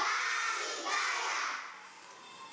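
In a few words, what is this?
children's choir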